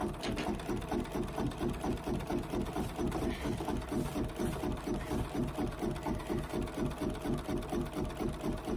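Bernina 790 Plus embroidery machine stitching out an appliqué bird, running at an even, rapid stitch rhythm. It stops abruptly just before the end.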